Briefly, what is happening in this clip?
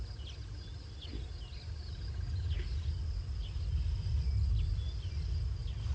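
Insects droning steadily on one high note.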